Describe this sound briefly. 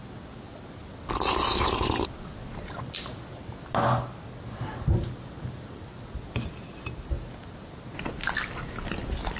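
Close-up mouth noises mimicking noisy eating: crackly, crunchy chewing and biting in a run of short irregular clicks.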